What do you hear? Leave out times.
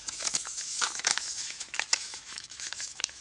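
Square of origami paper being folded by hand, a side edge brought in to the centre crease and pressed flat. It rustles and crinkles in irregular bursts, with short sharp ticks as fingers run down and press the creases.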